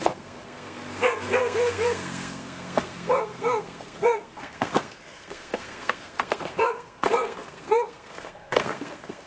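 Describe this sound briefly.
A dog barking repeatedly in short clusters of barks, with sharp knocks in between.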